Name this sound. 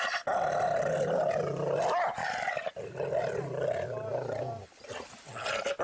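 dog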